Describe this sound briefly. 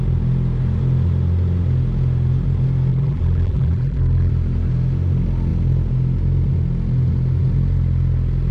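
Motorcycle engine running steadily at an even pitch, a loud low drone with no revving.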